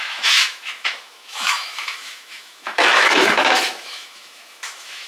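Rustling and shuffling of clothes being gathered up from a pile of laundry into a basket, in several short bursts, the loudest lasting about a second from about three seconds in.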